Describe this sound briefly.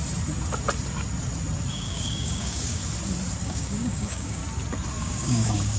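Outdoor ambience: a steady high-pitched insect drone.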